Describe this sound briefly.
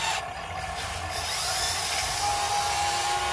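Huina 580 RC excavator's electric motors whining as the arm and tracks work.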